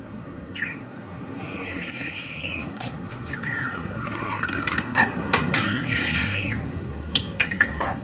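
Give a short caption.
Pet budgerigar chattering.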